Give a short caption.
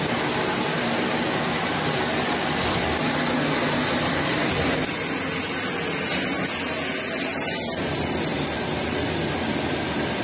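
Steady hum of factory machinery running, with a couple of brief knocks.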